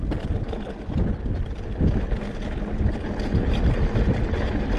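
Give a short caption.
Mountain bike descending a loose, rocky gravel track: tyres crunching over stones and the bike rattling, with wind rushing over the action camera's microphone.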